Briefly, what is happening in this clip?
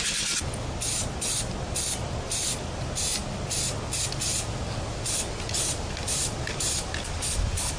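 Steel mini bike wheel rims being scuffed with an abrasive to prepare them for paint.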